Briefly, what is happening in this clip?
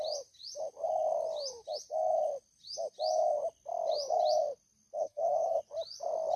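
Spotted doves cooing.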